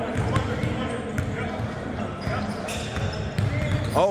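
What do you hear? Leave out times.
A basketball being dribbled and bouncing on a hardwood gym floor, with players' indistinct voices echoing in the large hall.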